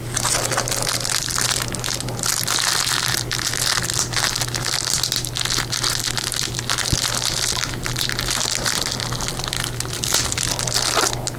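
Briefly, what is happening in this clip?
Plastic packaging crinkling and tearing as it is pulled open by hand, a run of irregular crackles and sharp clicks with a few longer stretches of crinkling.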